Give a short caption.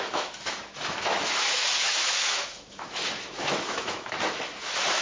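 Thin polyethylene sheeting crinkling and rustling as a roll of poly underlayment is unrolled and pulled flat across a concrete floor.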